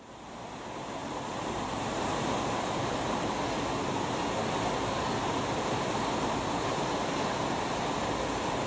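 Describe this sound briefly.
Industrial plastics-processing machinery running steadily.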